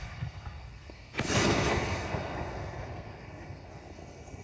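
A firework mortar shell bursting with one sharp, loud bang about one and a half seconds in. An echoing rumble follows and fades over the next two seconds.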